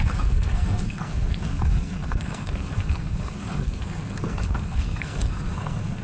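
Wind buffeting the microphone in a low, uneven rumble, with faint scattered clicks and rustles from a gill net being handled as a king mackerel is worked out of the mesh.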